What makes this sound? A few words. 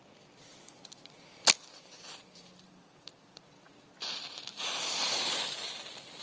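matches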